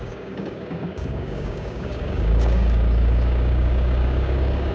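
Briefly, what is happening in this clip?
A vehicle's engine and tyres on a dirt road.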